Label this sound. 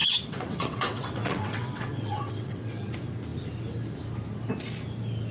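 monkey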